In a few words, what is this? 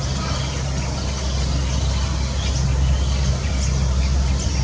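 outdoor ambience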